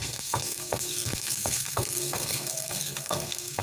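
Small spices, seeds and dal, sizzling in a little oil in a pan as they roast, with a steady hiss and many sharp crackles and ticks. One crack is louder, a little over a second in. A spatula scrapes the pan as they are stirred.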